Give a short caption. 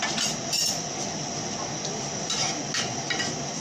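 Fork and spoon clinking and scraping against a copper crêpe pan on a tableside burner, in scattered groups of sharp clinks.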